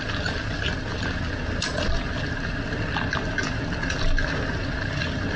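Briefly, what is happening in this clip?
Bicycle riding along.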